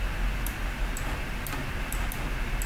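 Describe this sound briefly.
Irregular clicks of a computer mouse and keyboard, about a dozen, over a low steady background hum.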